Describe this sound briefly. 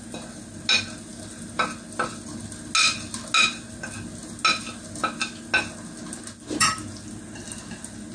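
Metal spoon clinking and tapping against a ceramic plate and bowl as spices are scraped off into a bowl of yogurt: about a dozen separate sharp clinks, each with a short ring, at an uneven pace.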